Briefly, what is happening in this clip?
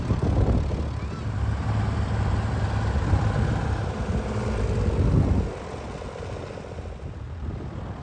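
Vintage tractor engines running as tractors drive past.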